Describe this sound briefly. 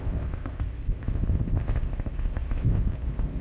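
Wind buffeting a helmet-mounted camera's microphone during a fast mountain-bike descent on a dirt trail, a heavy low rumble with scattered knocks and rattles from the bike over the rough ground.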